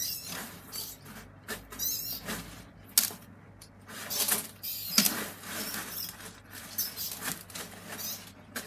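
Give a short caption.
Savannah monitor feeding on a rat in a gravel-floored glass tank: a few isolated clicks.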